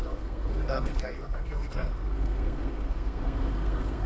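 Cabin noise of a moving Tata Tiago diesel hatchback: a steady low rumble of engine and tyres, with short snatches of a man's voice.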